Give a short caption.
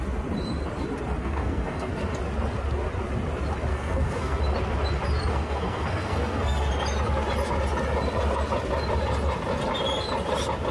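Shantui DH17C2 crawler bulldozer working, its diesel engine running under a continuous rattling clank of steel tracks as it pushes stone.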